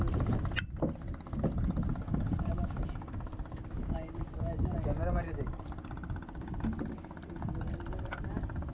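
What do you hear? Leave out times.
A boat's engine running with a steady low rumble, with men's voices faintly talking now and then.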